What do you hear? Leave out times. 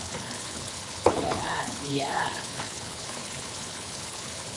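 Sautéing ingredients, tomato among them, sizzling steadily in a hot pan as they are stirred.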